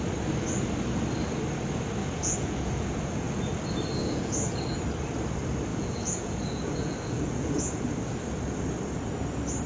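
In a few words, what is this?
insects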